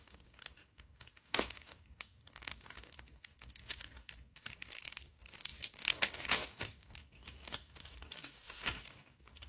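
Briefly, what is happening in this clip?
Foil wrapper of a Pokémon TCG Fusion Strike booster pack being torn open and crinkled by hand.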